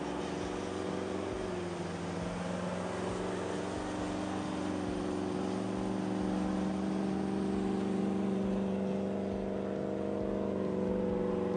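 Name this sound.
SUV engine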